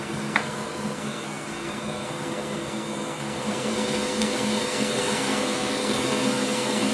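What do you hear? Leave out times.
WOXCKER L8 20 W diode laser cutter running a cutting job on cardboard. Its air-assist pump hums steadily, and the stepper motors whine in rising and falling glides as the laser head travels.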